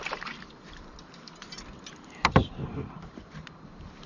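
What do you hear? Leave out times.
A hooked crappie splashing at the water's surface as it is reeled in and swung aboard a boat.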